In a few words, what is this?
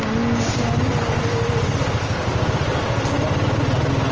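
truck engine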